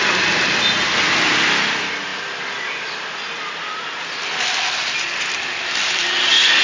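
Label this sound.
street ambience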